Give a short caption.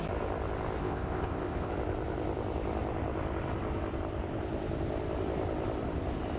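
Bell 205A-1 Huey helicopter's single turboshaft engine and two-bladed main rotor running steadily as it flies overhead and away.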